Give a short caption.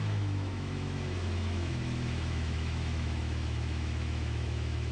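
A thump.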